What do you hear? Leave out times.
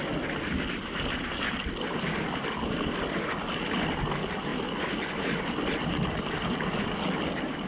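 Wind buffeting the microphone of a mountain bike's camera while riding, with tyre rush on wet ground.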